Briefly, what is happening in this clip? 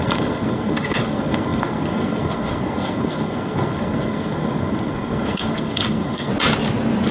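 Metal parts of a BRS-99 9 mm gun clicking and clacking as it is put back together by hand. Scattered sharp clicks.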